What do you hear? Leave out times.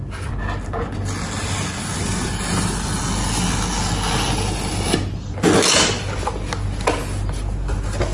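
Cardboard shipping box being handled and opened: rubbing and scraping of cardboard, with several short, sharp cardboard noises from the flaps.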